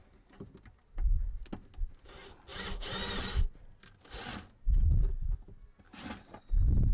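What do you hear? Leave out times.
Hand-tool work on a central-locking actuator and its metal strip bracket in a car's boot.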